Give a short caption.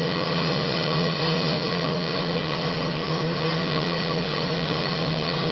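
Metal lathe taking a continuous turning cut: a steady, unchanging low hum from the machine under an even rush of cutting noise as long curling chips peel off the workpiece.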